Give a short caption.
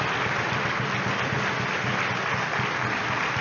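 A congregation applauding.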